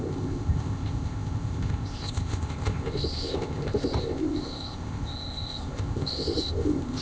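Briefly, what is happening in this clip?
Domestic pigeons cooing again and again, with short high-pitched chirps from other birds mixed in and a steady low hum underneath.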